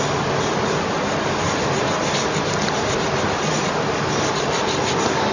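Soft, rapid scratching of a wet paintbrush's bristles rubbed back and forth over rollerball ink on paper, in two spells: a water test of whether the ink runs.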